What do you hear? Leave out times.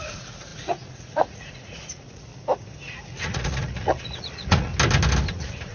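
Brahma chickens clucking in short, sharp calls scattered through, with a couple of brief low murmurs.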